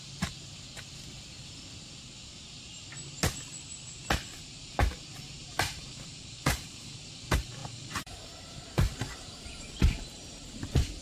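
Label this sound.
chopping tool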